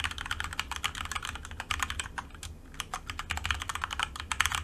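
Fast typing on a computer keyboard: a quick run of key clicks with a short pause a little past halfway, over a low steady hum.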